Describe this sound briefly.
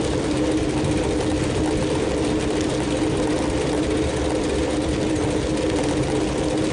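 Wind and tyre noise from a bicycle rolling along an asphalt road, heard from a camera mounted on the bike, with a steady hum that does not change throughout.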